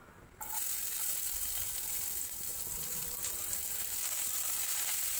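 Chopped onion, green chillies and herbs hitting hot oil in a pan: a sudden sizzle starts about half a second in and goes on as steady frying with small crackles while tomatoes are tipped in.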